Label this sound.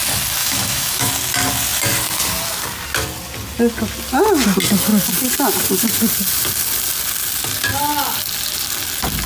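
frying pan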